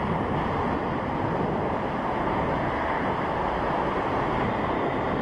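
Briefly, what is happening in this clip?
Steady, loud jet engine noise from a Boeing 747-400 freighter's four engines as it flies low on approach to land.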